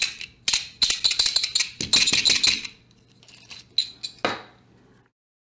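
Small metal tools and objects clinking and rattling against each other on a workbench, as when rummaging through them for a toothpick: rapid sharp clinks for about three seconds, then a few scattered clinks with one louder knock near the end.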